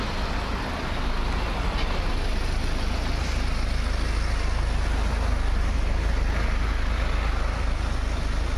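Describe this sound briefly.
Steady city street traffic noise with a deep low rumble.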